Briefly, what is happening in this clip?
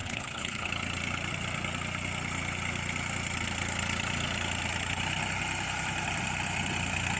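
Ford 3600 tractor's three-cylinder diesel engine running steadily as it drags a levelling board through flooded paddy mud.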